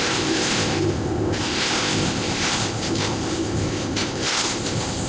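A clear plastic bag crinkling and rustling as it is squeezed and handled, in a series of hissy bursts with a few sharper crackles.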